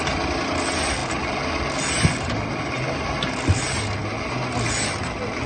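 Smoothie bike running: its spinning wheel drives the blender mounted above it, giving a steady mechanical whirring with a low hum. Two sharp clicks come through, about two and three and a half seconds in.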